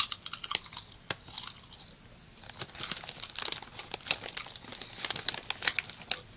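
Plastic snack bag crinkling as it is handled, in a run of sharp, irregular crackles.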